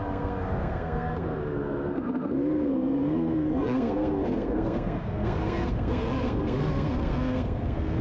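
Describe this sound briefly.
Yamaha YZ250 two-stroke motocross engine heard from on board while being ridden on a dirt track, revving up and dropping back again and again as the throttle is worked through corners and straights.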